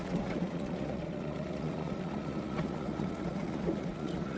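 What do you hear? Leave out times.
Car driving over a rough, potholed gravel road, heard from inside the cabin: a steady road and tyre rumble with frequent small clicks and knocks from gravel and the bumps.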